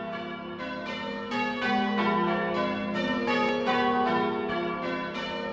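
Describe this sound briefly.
Church bells ringing changes: an even, rapid succession of strikes, one bell after another, with the tones ringing on and overlapping.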